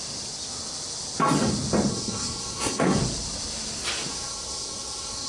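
Wooden boards knocking against each other and the wooden box walls as a roof frame is lifted into place: two sharp knocks about a second and a half apart, with a couple of lighter ones.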